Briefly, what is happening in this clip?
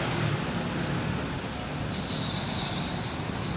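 Steady low rumble of road traffic and running engines.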